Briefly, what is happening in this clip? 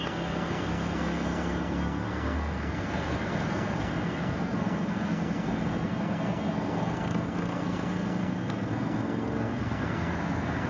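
A long line of motorcycles passing, many engines running together in a steady drone, with cars and trucks following.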